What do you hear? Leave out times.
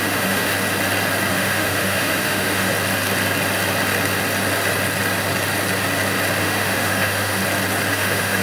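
Eudora Supernova 1002 front-loading washing machine washing a sudsy load: the drum motor runs with a steady low hum while the wet laundry tumbles.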